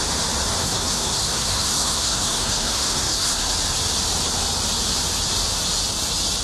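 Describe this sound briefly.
Steady, loud high-pitched hiss with a weaker low rumble beneath.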